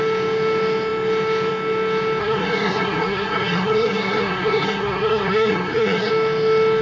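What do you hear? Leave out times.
Stepper motors on a CNC-converted Optimum BF20 milling machine giving a steady whine, one held tone with overtones, as the axes drive during a homing run.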